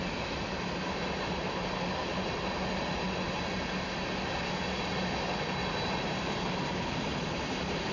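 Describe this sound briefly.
Freight train's covered hopper cars rolling past at steady speed: continuous wheel-on-rail noise that holds level throughout.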